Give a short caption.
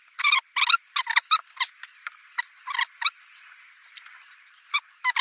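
Quick, irregular bursts of sharp squeaks as a metal motorcycle front wheel hub is rubbed and turned in gloved hands.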